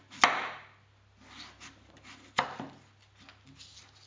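Chef's knife slicing through peeled daikon radish and hitting a wooden cutting board: two loud cuts about two seconds apart, with softer scraping slicing sounds between them.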